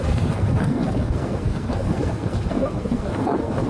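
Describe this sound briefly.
Metal chopsticks and spoon clicking lightly against a bowl while eating, over a steady rushing noise.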